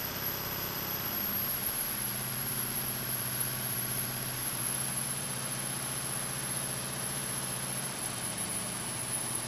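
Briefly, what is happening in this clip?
Scania DI16 16-litre V8 diesel engine running steadily on a test bench during its post-overhaul test run, with a thin high whine that slowly falls in pitch.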